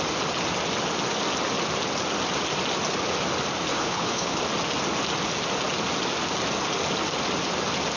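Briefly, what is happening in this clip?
Steady rain hiss, even and unbroken, with a fine patter of drops.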